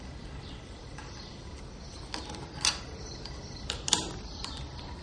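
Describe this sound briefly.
Small plastic and metal parts clicking as they are fitted by hand into the plastic head of a tape binder.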